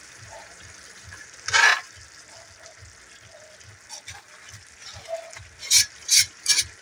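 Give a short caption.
A metal ladle stirring chicken caldereta in a metal wok.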